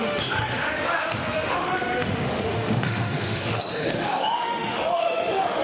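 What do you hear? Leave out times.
Live basketball game in a gym: a basketball dribbling and bouncing on the hardwood floor amid players' shouting voices, echoing in the large hall.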